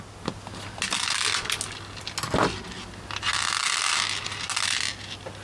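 Pearl beads clicking and rattling as they come off a necklace string and drop into a tray of loose pearls: scattered small clicks, one sharper click near the middle, and a brief rattling rush about three and a half seconds in.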